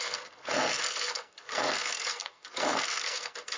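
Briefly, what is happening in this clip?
Husqvarna 125R brushcutter's two-stroke engine being pull-started.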